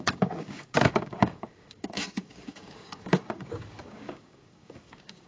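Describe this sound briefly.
Hands rummaging through electrical cords and pulling a plug from an outlet.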